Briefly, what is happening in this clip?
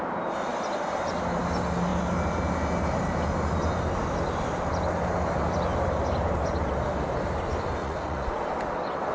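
Steady vehicle running and road noise, heard as if from inside a slowly moving car.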